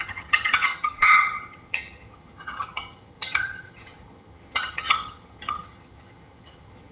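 Stainless steel measuring cups clinking together as the nested set is pulled apart and set down one by one: a string of sharp metallic clinks with a short ring, the loudest about a second in.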